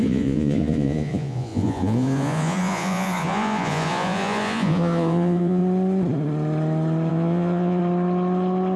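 Škoda Fabia R5 rally car's turbocharged four-cylinder engine at full throttle. It lifts and drops briefly about one and a half seconds in, with hiss and tyre noise through the middle, then pulls hard with the pitch climbing steadily and dropping sharply at each of three upshifts.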